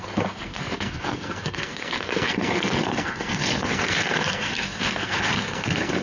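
Brown wrapping paper and a foam packing sheet crinkling and rustling as a hand digs through them in a cardboard box, loudest about four seconds in.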